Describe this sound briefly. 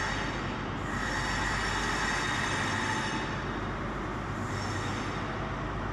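InterCity 125 HST running slowly into the platform.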